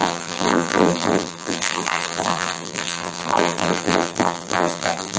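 Metal spoon stirring and mashing raw burbot fish mince in a plastic bowl: irregular squelching strokes, a few a second, with a louder one about three and a half seconds in.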